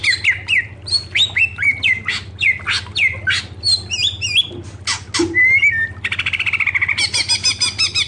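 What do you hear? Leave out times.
Green leafbird (cucak ijo) singing: four long bouts of fast rattling trills, with quick high chirps and whistled notes in between. A faint steady low hum runs underneath.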